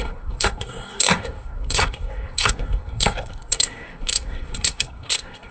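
Small socket ratchet clicking in an even run of strokes, about three clicks every two seconds, as it turns the 7 mm hold-down bolt of an ignition coil on a Ford 4.6 V8.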